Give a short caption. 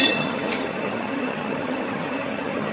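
Jalebis sizzling steadily in a pan of hot frying oil.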